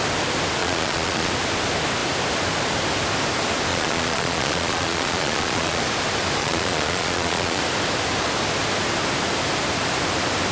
Sound effects > Natural elements and explosions
Albi Damn from the lavoire - MKE600 vs NT5
Subject : Albi's dam taken from the no longer functional washhouse at the north of river. Date YMD : 2025 June 28 Location : Albi 81000 Tarn Occitanie France. Hardware : Tascam FR-AV2 MKE600 on left channel, Rode NT5 on right channel. Weather : Sunny and very hot (38°c during the day) 40% humidity, little to no wind.
2025, 81000, Albi, dam, France, FR-AV2, hypercadrioid, june, MKE600, noise, NT5, Occitanie, Outdoor, Rode, Sennheiser, shotgun-mic, Tarn, Tascam, water, white-noise